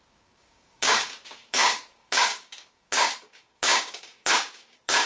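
WE M9 gas blowback airsoft pistol firing on green gas: seven sharp shots about two-thirds of a second apart, starting about a second in, each with the slide cycling.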